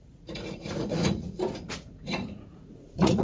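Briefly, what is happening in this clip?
Workshop handling noise around a small metal lathe: scattered knocks, clinks and rubbing of metal tools and parts.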